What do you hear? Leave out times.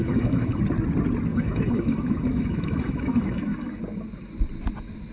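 Scuba regulator exhaust bubbles gurgling in long rumbling surges, heard underwater.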